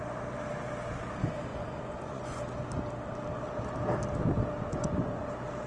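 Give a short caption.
Boat engine running steadily with a constant whine, over wind and water noise.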